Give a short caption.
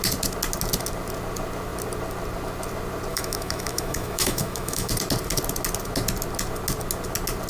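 Typing on a computer keyboard: quick runs of key clicks in several bursts separated by short pauses.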